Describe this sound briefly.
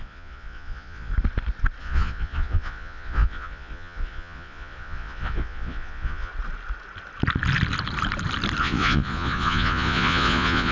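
Stream water rushing through and over an Eldorado sluice box, heard close up at the water's surface, with scattered clicks and knocks.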